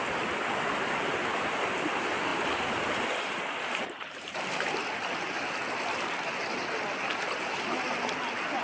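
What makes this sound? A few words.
floodwater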